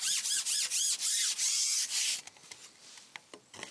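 Carbon fishing pole being shipped out, its sections sliding and rubbing as they are pushed forward: a quick series of rasping strokes and then one longer slide, stopping about two and a half seconds in. A few light clicks follow near the end.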